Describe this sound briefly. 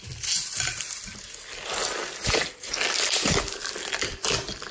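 Fingers squeezing, stretching and pressing glossy slime mixed with foam beads, a steady stream of wet crackles, pops and squelches.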